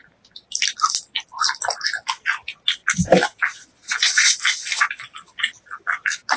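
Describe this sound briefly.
Close-miked eating sounds: a person chewing food, with many short wet mouth clicks and smacks coming in irregular runs with brief pauses between them.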